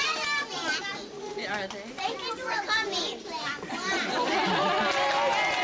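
Many young children's high voices chattering and calling out over one another, with longer held voices in the last second or so.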